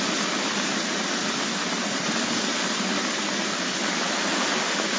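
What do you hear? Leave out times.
Steady rain falling, with the rush of a waterfall blended in: an even, unbroken hiss.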